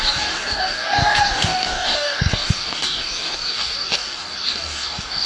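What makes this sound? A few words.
rooster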